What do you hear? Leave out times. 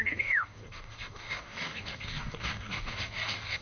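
American bully puppies panting.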